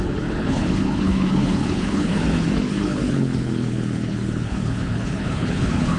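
Road traffic on a busy city street: car, bus and motorcycle engines running past steadily, with a low engine tone that slides down in pitch and then holds about halfway through.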